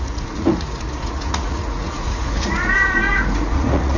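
Pork skewers and chicken sizzling on an electric grill, with a click of metal tongs about one and a half seconds in and a drawn-out cat meow about three seconds in.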